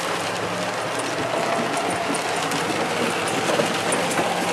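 Steady engine hum and road noise inside the cab of a Toyota Tundra pickup driving slowly along a muddy dirt track, with faint scattered ticks.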